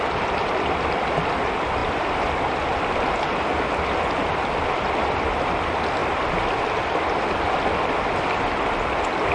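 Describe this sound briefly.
Shallow Mohawk River water running over rocks and riffles: a steady rushing babble with no change.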